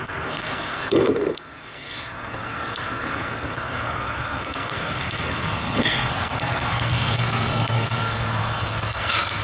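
Wood fire burning hard in a BioLite CampStove under a grill, crackling, with scattered sharp pops, one louder pop about a second in.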